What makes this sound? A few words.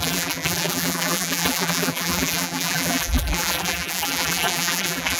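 plastic bag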